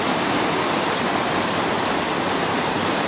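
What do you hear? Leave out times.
Small woodland waterfall cascading over rocks into a stream: a steady rushing of water.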